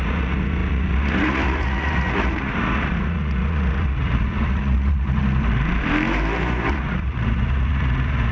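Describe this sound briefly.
Racing powerboat's engine running hard at speed.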